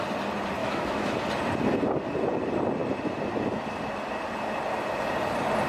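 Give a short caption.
Freight train of covered cement hopper wagons rolling steadily past.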